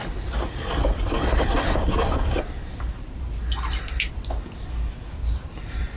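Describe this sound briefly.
Back of a steel chisel rubbed back and forth flat on a DMT DuoSharp diamond whetstone, a steady gritty scraping with an occasional sharp click. The back is being flattened until it is shiny all over, working off a last trace of burr on the front edge.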